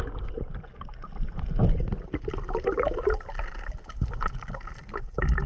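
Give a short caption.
Seawater sloshing and gurgling around a camera at the surface, with splashes as it dips in and out of the water.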